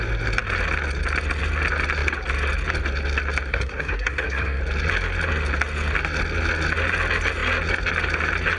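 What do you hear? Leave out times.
Go-kart's small four-stroke engine running under way, its revs rising and easing in steps.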